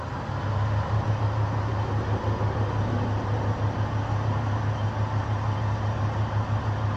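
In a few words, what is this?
semi-truck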